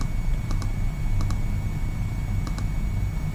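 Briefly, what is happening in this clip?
Computer mouse clicking: about ten faint, sharp clicks, some in quick pairs, spread over a low steady hum.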